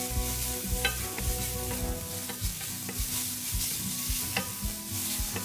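Julienned Korean zucchini sizzling in oil in a stainless steel frying pan, stirred with a wooden spatula that scrapes and taps against the pan several times a second.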